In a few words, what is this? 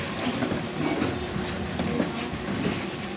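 tram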